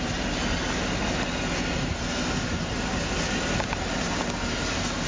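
Steady vehicle-like rumble and hiss with a faint steady hum through it, not changing in level, and a faint click or two.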